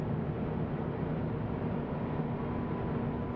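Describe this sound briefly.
Bus engine and tyre and road noise heard from inside the cab as the bus drives along at a steady pace. The sound is a steady, even hum with a faint high whine running through it.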